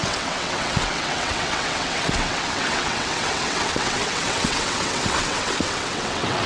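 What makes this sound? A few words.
stream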